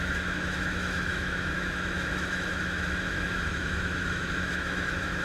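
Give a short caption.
Storch light aircraft's piston engine and propeller heard from inside the cockpit.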